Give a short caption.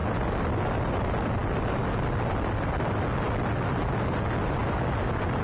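Ultralight aircraft in flight: a steady engine drone under a loud, continuous rush of wind on the microphone.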